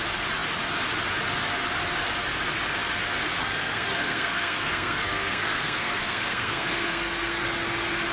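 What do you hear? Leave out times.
Puffed-snack production line machinery running in a factory: a steady, loud whirring hiss from the extruder, oven and conveyors, with a faint hum that comes and goes.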